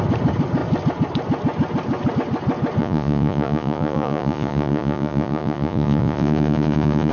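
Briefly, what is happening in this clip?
Small engine of a motorized outrigger fishing canoe running steadily with an even, rapid beat as the boat moves under way.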